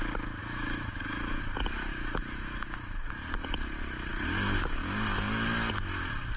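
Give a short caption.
Motocross bike engine running at modest revs as it rides through soft sand, rising and falling in pitch as the throttle opens and closes.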